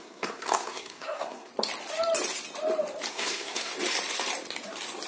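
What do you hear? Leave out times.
Lay's potato chips crunching as several people chew them at once: a run of crisp crackles, with the clink of chips on steel plates.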